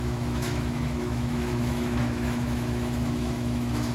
Sound effects > Other mechanisms, engines, machines
DOORElec-Samsung Galaxy Smartphone Garage Door, Mechanical, Close Nicholas Judy TDC
A mechanical garage door closing.
close, foley, garage, mechanical